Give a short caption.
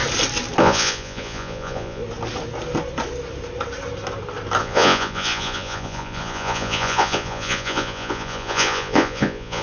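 Hands handling and opening a cardboard Mosaic trading-card blaster box: scattered short taps and rustles.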